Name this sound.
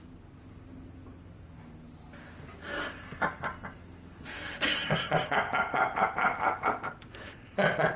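gunshots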